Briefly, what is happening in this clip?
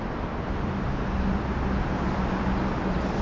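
Road traffic on a wide city street: a steady hum of tyres and engines as cars and heavier vehicles pass.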